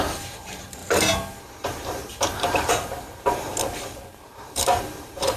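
Several light, separate clicks and clinks of metal parts as a replacement carburetor and its throttle linkage are worked into place on a small engine, the sharpest about half a second in.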